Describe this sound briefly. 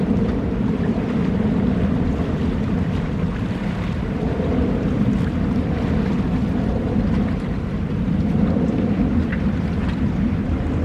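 Steady low rumble of wind and surf on a rocky shore, with a faint steady hum underneath.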